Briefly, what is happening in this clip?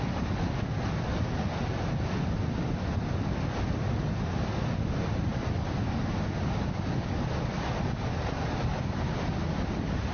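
Steady road noise from a car driving along: tyres and wind making a constant deep rush with no change in pace.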